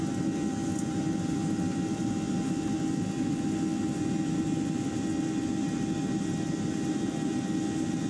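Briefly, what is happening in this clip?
Jet airliner's engines heard inside the cabin while taxiing: a loud, steady rumble with a constant whine over it.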